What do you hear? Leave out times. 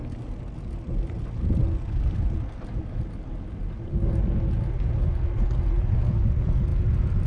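Wind rumbling across the microphone of a camera on a moving bicycle, with tyres rolling on a concrete path.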